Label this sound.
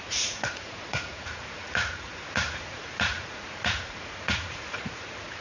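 wood chopping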